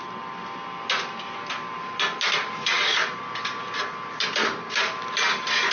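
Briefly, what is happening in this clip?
Aluminium stepladder being knocked and clanked, irregular sharp metallic taps coming singly and in quick clusters, over a faint steady high-pitched hum.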